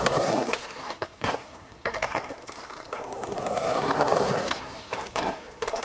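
Skateboard wheels rolling over stone, the rolling noise swelling up twice. Each swell is followed by a run of sharp clacks as the board's tail and wheels strike the ground.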